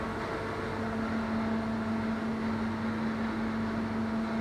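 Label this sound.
CNC mill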